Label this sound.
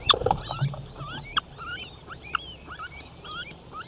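animal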